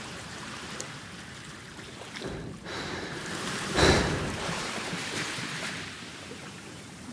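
Sea surf: a steady wash of water with waves swelling and breaking, the largest one about three and a half seconds in, then fading.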